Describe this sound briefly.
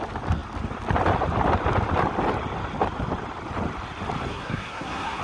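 Distant jet engine noise from an Airbus A319 moving fast along a wet runway, heard through strong wind buffeting on the microphone that swells and drops unevenly.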